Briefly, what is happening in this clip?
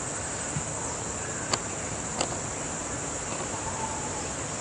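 Steady high-pitched insect drone.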